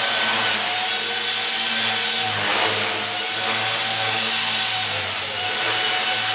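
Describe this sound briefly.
T-Rex 450 electric RC helicopter with a Scorpion brushless motor in 3D flight: a steady high-pitched motor-and-gear whine with rotor buzz, wavering up and down in pitch as the load changes.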